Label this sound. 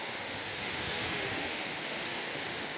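ocean waves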